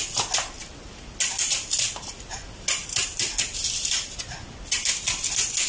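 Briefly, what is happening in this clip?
Kitchen knife slicing an onion thinly on a plastic cutting board.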